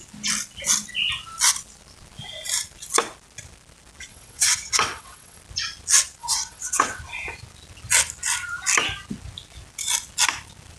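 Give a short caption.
Large knife chopping and paring the outer layers off a banana sucker's corm, the blade striking through into a wooden log beneath.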